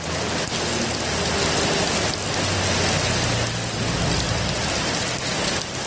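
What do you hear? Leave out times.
Heavy rain falling steadily onto flooded, stony ground, drops splashing into standing water.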